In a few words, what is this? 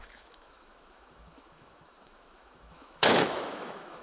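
rifle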